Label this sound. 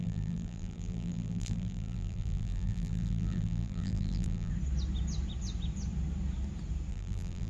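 parts cleaning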